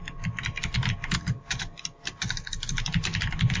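Fast, irregular keystrokes on a computer keyboard as a line of code is typed.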